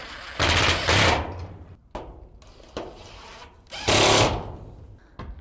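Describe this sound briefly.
Cordless impact driver driving screws through overlapped steel shed wall sheets.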